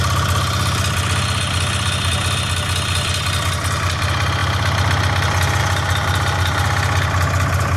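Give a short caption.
1999 Polaris Indy Trail Touring's 488 fan-cooled two-stroke twin running rough, starving for fuel even with a freshly rebuilt fuel pump. The owner likens the sound to running it dry with the fuel petcock shut.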